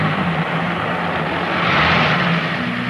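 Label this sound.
car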